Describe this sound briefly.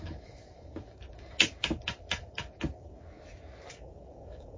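Allen key clicking against a metal sling stud insert as it is turned by hand, a bit at a time, into a wooden rifle stock: scattered sharp clicks at irregular intervals, some in quick pairs or short runs.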